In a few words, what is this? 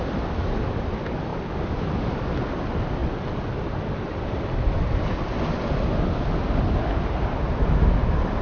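ocean waves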